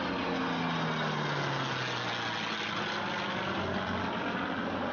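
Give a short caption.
A P-51 Mustang's V-12 piston engine and an F-16's jet engine flying past together as a steady roar.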